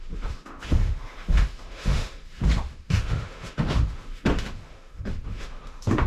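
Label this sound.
footsteps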